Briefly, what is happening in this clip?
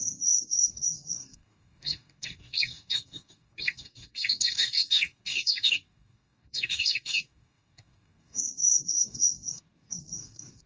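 Female bar-winged prinias (ciblek) calling: bursts of rapid, dense chattering alternate with short runs of about half a dozen quick, high, clipped notes, with brief pauses between phrases.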